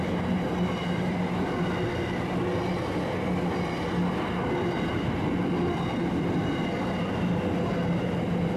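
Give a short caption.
Loaded container wagons of an intermodal freight train rolling past at speed: a loud, steady rumble of steel wheels on rail, with steady humming and ringing tones running through it.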